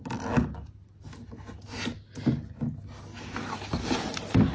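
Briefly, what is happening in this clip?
Pages of a large fold-out picture book being turned and handled: irregular strokes of paper rubbing and rustling.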